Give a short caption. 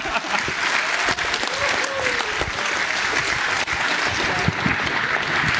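Large audience applauding, steady and sustained.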